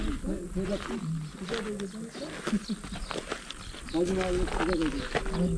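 A low voice intoning in long held notes that glide slowly between pitches, in two phrases with a pause of about a second between them, followed by a short laugh near the end.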